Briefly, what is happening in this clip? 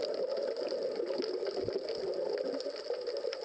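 Underwater sea noise picked up through a waterproof camera housing: a steady muffled rushing hum, with a few dull low knocks.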